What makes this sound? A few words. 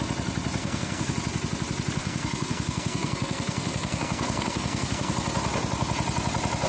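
go-kart engine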